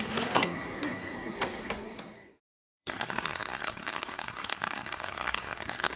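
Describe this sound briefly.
Knocks and clatter of an office door with an overhead closer being pushed open. After a short break, a dense, steady patter of rain on wet pavement.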